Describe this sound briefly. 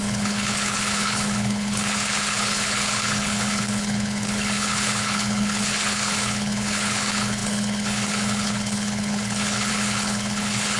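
A steady hiss over a low, even hum.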